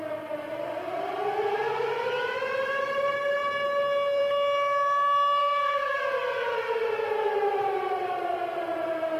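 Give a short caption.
Civil defence siren sounding the rising-and-falling wail of the German warning signal, the tone that means danger.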